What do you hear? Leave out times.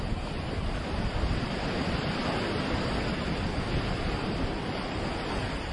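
Sea surf washing up on a sandy beach, a steady rushing wash with wind rumbling on the microphone.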